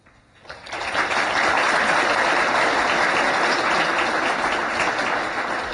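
Audience applauding, starting about half a second in after a brief hush and tapering off near the end.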